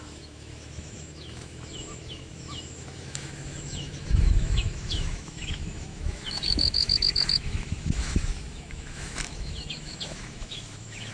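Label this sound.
bird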